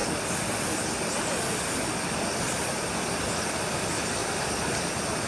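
Steady hiss of heavy rain falling, an even wash of noise with no distinct events.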